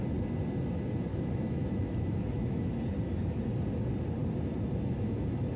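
Steady roar of engine and airflow noise inside an Airbus A321's cabin at a window seat over the wing, on final approach to landing, with a faint steady high whine above it.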